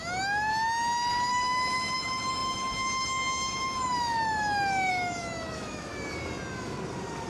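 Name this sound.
siren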